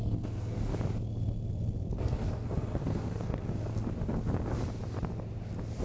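Wind buffeting the microphone over the steady low hum of a boat's engine, with sea water rushing past the hull.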